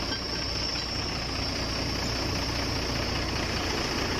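Engine of a boom truck running steadily while it powers the truck-mounted crane, with a steady high-pitched hiss on top.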